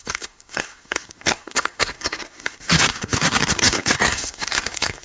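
A knife cutting open a paper postal package: a quick run of sharp scrapes and crackles, then from about three seconds in a louder, denser stretch of tearing and crinkling as the packaging comes apart.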